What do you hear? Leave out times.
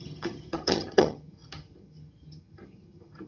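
Plastic back cover of a CRT television and a screwdriver being handled while the cover is screwed on: scattered clicks and knocks.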